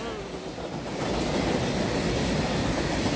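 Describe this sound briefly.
Freight train passing close by: the locomotive goes past.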